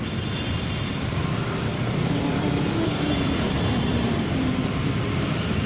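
City street traffic noise: a steady wash of passing cars and idling engines at a busy intersection.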